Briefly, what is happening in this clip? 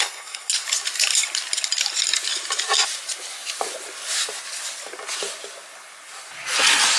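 Cloth rustling and a cluster of sharp clicks and taps as a lunch box wrapped in a cloth is handled and its knot tied.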